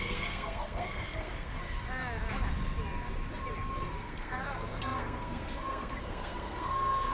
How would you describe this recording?
Ambulance voice, Various sounds on the street, Traffic Sound, Bicycle brake sound, Trumpet, Brakes sound, Footsteps, Bicycle Sound, Motor vehicle sound, Binaural recording, Zoom H6+ Soundman OKM II